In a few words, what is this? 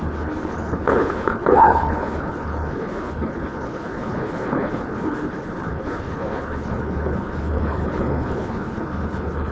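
tennis ball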